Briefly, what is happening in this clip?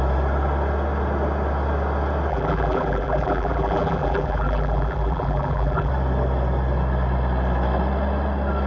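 1971 Caterpillar 941 track loader's diesel engine running hard as the machine dumps a bucket, reverses and pushes into a dirt pile.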